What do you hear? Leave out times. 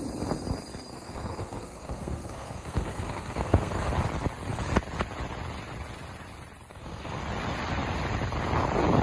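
Morantz M-115 ultrasonic cleaning tank running: a steady, loud hiss of cavitation in the cleaning solution.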